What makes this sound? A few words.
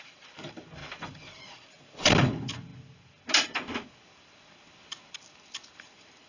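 dog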